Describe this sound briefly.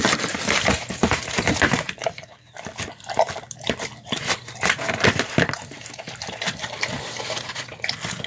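A dog eating a soft meal of chicken and rice from a clear plastic tub: irregular wet chewing, licking and lapping, with its tongue and muzzle knocking and scraping against the plastic.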